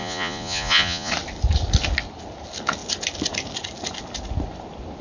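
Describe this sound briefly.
Footsteps crunching on gritty asphalt.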